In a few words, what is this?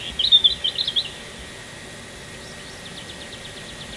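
songbird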